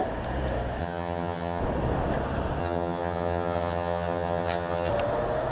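Car engine running as a black estate car pulls away and drives off through city traffic, with a couple of sharp clicks about four and a half seconds in.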